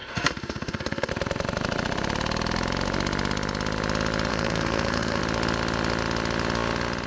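Engine running hard with a fast, even pulsing rhythm, cut off abruptly near the end and leaving faint hiss.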